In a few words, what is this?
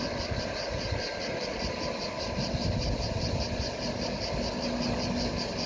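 train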